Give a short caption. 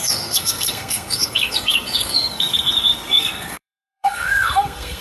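Birds singing and chirping.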